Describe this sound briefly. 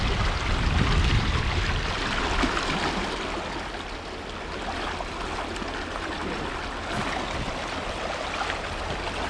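Fast river current rushing past a rocky bank.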